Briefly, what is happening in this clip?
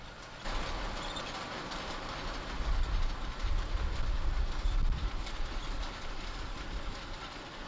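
AVR potato harvester drawn by a John Deere 6130R tractor working the field: engine running under the rumble and clatter of the harvester.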